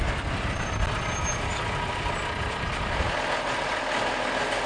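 Truck engine of a mobile crane idling with a steady low rumble.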